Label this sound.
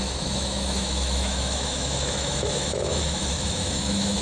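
hum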